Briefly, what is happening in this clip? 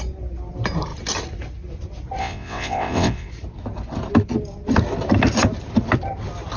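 Narrow tabletop decor signs clacking and knocking against each other as a hand flips through them in a display box.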